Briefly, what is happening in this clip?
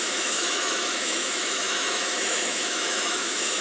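Gas torch flame hissing steadily as it heats a steering arm around a seized drag link ball-joint taper to break it loose.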